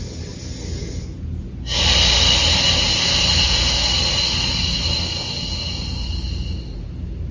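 A woman breathing deeply: a short, soft inhale, then a long, louder exhale of about five seconds that fades out.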